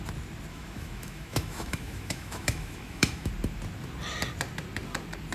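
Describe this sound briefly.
A card tapping and scraping on a vinyl seat as powder is cut into lines: a long, irregular run of small sharp clicks over a faint low hum.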